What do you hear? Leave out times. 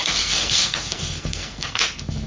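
A long strip of stiff elephant hide paper being folded and creased by hand: rustling swishes as the hands slide and rub along it, with sharp crinkles and crackles.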